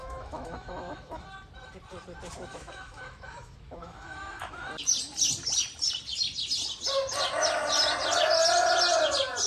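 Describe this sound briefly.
Chickens clucking in a coop.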